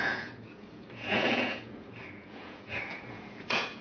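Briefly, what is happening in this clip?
Snoring plush toy bear playing its recorded snores.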